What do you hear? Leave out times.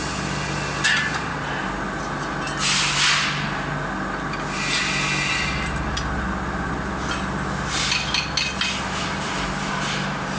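Steady workshop machinery hum.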